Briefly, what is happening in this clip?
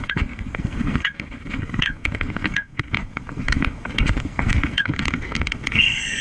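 Dense, irregular rattling and scraping clicks as the camera's mount is jostled while it is moved over paving.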